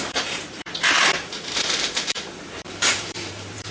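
Short rasping and rustling handling sounds as picture cards and a sentence strip are handled on a tabletop picture communication book, the loudest rasp about a second in and a shorter one near three seconds.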